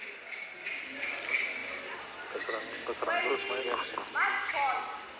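Indistinct voices in a large sports hall, with a few short sharp sounds between them.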